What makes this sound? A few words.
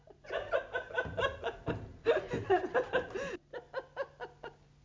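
laughter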